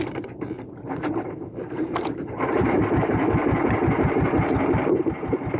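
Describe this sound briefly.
Small engine of an outrigger fishing boat running, rising and falling with a few sharp knocks in the first part.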